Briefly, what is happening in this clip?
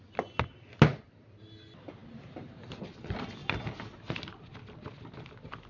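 Sharp plastic clicks and knocks as an electric kettle's base is handled and its screws are worked with a screwdriver.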